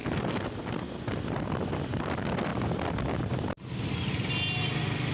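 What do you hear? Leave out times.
A motorcycle engine running while riding in traffic, with heavy wind buffeting on the microphone.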